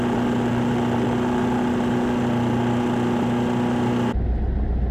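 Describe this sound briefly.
Light single-engine aircraft's piston engine idling steadily with the propeller turning, heard from inside the cockpit.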